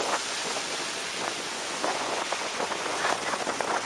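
Steady rushing hiss of a ferry under way, water washing past the hull and wind across the open deck, with a few brief louder gusts.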